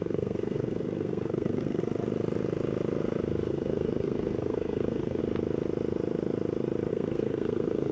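Suzuki Satria FU supermoto's 150 cc single-cylinder four-stroke engine running steadily under way, heard from the rider's seat.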